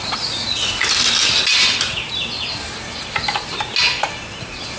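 Light metallic clinks and knocks of a tool and small parts being handled against sheet metal, a few separate strikes with the sharpest about one and a half seconds in and another near four seconds.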